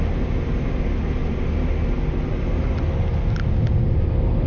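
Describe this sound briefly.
Claas Tocano combine harvester running steadily while harvesting, heard from inside the cab: a low engine and threshing drone with steady hum tones.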